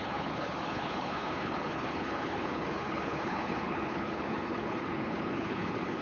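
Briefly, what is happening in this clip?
Heavy diesel engines running steadily, heard from inside a truck cab.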